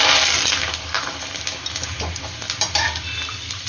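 Sabudana papad frying in hot oil in a metal kadhai: a strong sizzle at first that dies down about a second in, then scattered crackles and light clinks of metal tongs against the pan.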